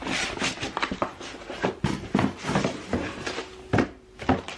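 Cardboard box and moulded paper-pulp case being handled: rustling, with an irregular string of knocks and scrapes as the case is pulled out of the box.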